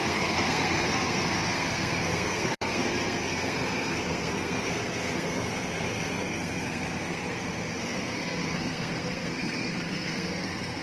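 Iseki HC80 rice combine harvester running steadily while cutting rice, a dense mechanical drone with a low engine hum that grows gradually fainter as the machine moves away across the field. A split-second dropout cuts the sound a little over two and a half seconds in.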